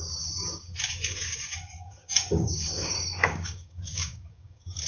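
Small kitchen knife cutting a raw carrot held in the hand: a handful of separate crisp cuts, over a low steady hum.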